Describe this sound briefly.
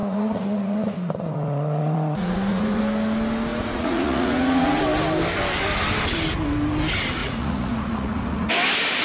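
A run of turbocharged cars' engines revving hard, their pitch climbing and dropping through gear changes, with blow-off valves venting on lift-off.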